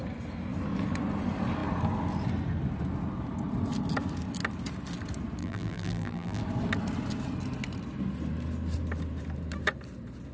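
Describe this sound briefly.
Small clicks and taps of a screwdriver turning the Torx screw that holds a MAP sensor, with plastic and metal handling noise, over a low rumble in the background.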